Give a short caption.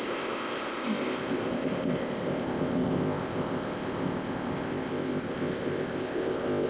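Turbofan engines of a Bombardier CRJ regional jet at takeoff power on its takeoff run and climb-out. A steady rushing roar carries a droning hum of several tones.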